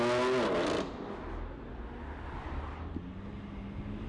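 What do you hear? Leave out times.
Tuned BMW M cars driving off in turn, their engines revving hard in repeated rising and falling sweeps.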